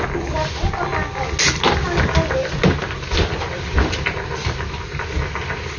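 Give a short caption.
Kitchen handling noises.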